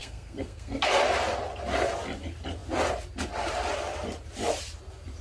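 Pigs grunting in a run of harsh, rough calls, the loudest about a second in and the last just before the end.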